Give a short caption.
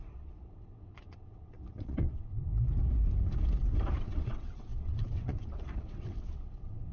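Off-road 4x4's engine running under load, its revs rising and falling repeatedly, with occasional short knocks.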